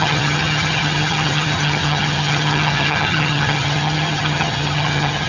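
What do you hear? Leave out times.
Slices of elephant yam deep-frying in a small saucepan of hot oil: a steady sizzle, with a few light clicks as wooden chopsticks knock the pan while turning the pieces.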